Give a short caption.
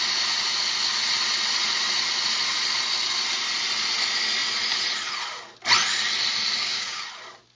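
Small electric food processor processing a sticky mix of dates, raisins and nuts. After a few clicks.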